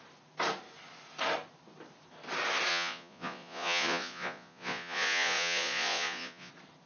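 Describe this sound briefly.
Clear plastic food trays of raw chicken pieces being handled, slid and set down on a table: sharp knocks a few times, with scraping, rustling stretches between them.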